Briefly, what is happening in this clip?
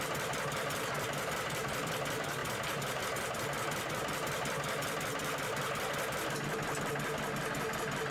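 Stationary engine with a large flywheel running steadily with a rapid, even beat, powering palm-fruit processing machinery.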